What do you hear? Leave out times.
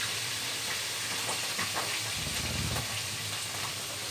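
A whole yellowfin fish frying in hot oil in a pan: a steady sizzle with scattered small pops.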